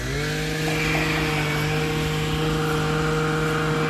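Two-stroke chainsaw pruning trees: its engine dips at the start, revs back up within about half a second and then runs steadily at high revs.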